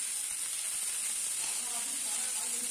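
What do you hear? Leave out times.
Cauliflower florets sizzling steadily as they fry in oil in a steel kadai, stirred with a metal spatula.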